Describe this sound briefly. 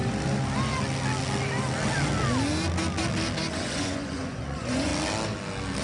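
Several gutted compact demolition-derby cars running at once, their engines revving up and down over and over, with occasional crashes as the cars ram each other.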